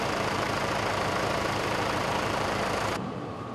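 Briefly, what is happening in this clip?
A vehicle engine running steadily with a low hum.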